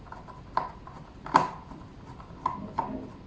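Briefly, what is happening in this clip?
A screwdriver turning out the screws of a Dyson V10 cordless vacuum's plastic battery pack: a series of small, sharp, irregular clicks and light scrapes of metal on screw and plastic housing.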